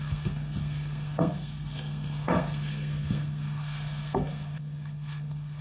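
Three sharp knocks of kitchen utensils, a wooden rolling pin and a ceramic bowl, set down or tapped on a floured worktop while dough pockets are being shaped, the second knock the loudest. A steady low hum runs underneath.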